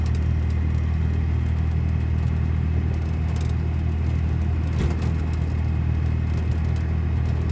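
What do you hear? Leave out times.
Steady low rumble of a moving road vehicle's engine and tyres, heard from inside the cabin, with a few faint clicks and rattles.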